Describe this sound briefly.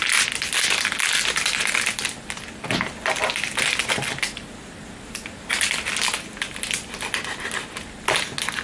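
Crinkly plastic wrapper of a tube-shaped Bourbon Petit snack packet being crumpled and torn open by hand, in irregular spurts.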